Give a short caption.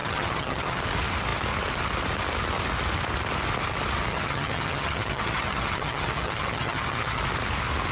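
Steady heavy rain pattering on a hammock's tarp overhead and on the surrounding forest.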